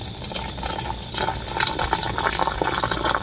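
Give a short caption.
Hot water poured from a kettle into a tall cup: a faint trickling fill that runs in two long stretches, with light clicks of a spoon stirring in the cup.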